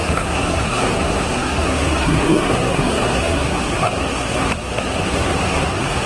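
Sydney's Archibald Fountain, its many arcing water jets splashing steadily into the basin as a continuous rushing noise, with a low rumble underneath.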